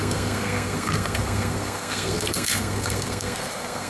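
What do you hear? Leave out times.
Scattered light clicks and taps of a hard-drive caddy being handled and pressed into a laptop's optical-drive bay.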